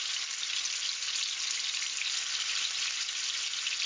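Mini seekh kebabs of spiced ground beef frying, with a steady sizzle full of fine crackling.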